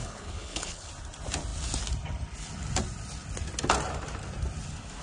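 Dry twigs and leaves crackling and snapping underfoot and against the body as someone moves through brush, a handful of irregular sharp snaps over a low steady rumble.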